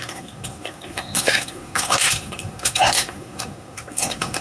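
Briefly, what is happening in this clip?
Foil wrapper of a Topps baseball card pack crinkling and tearing as it is opened by hand, in irregular bursts of rustling.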